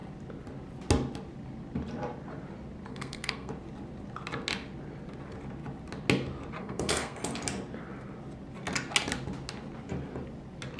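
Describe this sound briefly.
LEGO bricks clicking and clattering as they are handled, pressed together and set down on a wooden table.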